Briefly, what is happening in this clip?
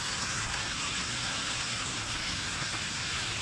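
Steady rushing of river water at a waterfall.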